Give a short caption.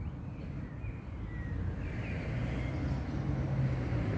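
Outdoor background noise: a steady low rumble that grows slightly louder.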